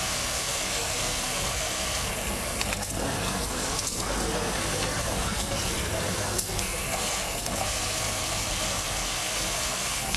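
Garment-factory machine noise: a steady, loud hiss from an automatic trouser-hemming sewing machine and the sewing machines around it. It breaks off briefly a few times, around two and a half, three and a half and six and a half seconds in.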